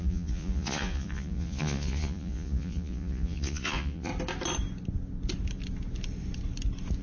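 Chrome steel sockets, extensions and a ratchet clinking as they are put back into a foam-lined toolbox drawer: irregular sharp metallic clicks, the loudest about a half and one and a half seconds in.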